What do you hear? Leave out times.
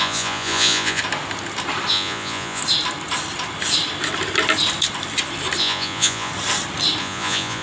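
A person eating by hand, chewing and smacking her lips in irregular small wet clicks.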